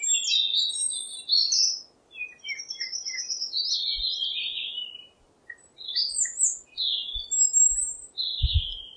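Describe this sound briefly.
Songbirds singing.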